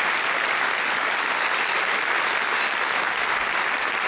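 Banquet audience applauding steadily.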